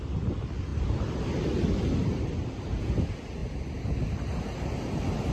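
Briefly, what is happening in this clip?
Lake Erie surf breaking and washing up on a sandy beach.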